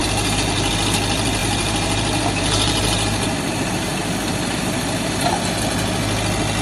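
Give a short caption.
An engine idling steadily, an even low drone that holds the same pitch throughout, with a few short clicks scattered through it.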